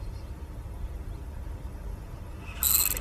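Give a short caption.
Spinning reel cranked on an ultralight spin rod.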